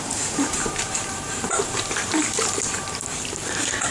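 Soft, scattered splashing and dripping of bathwater as hands scoop water over a baby in a plastic bucket-style baby bath, with a few sharper little clicks.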